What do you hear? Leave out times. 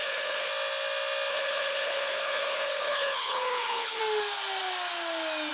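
Spindle motor of a homemade Brute mini mill running loudly with a high whine after a cut in aluminum. It holds a steady pitch.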